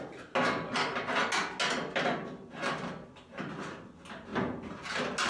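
Metal roll pan knocking and scraping against the pickup's rear body as it is shifted into line for a test fit: a run of irregular clunks and rubs, the sharpest about half a second in, dying away near the end.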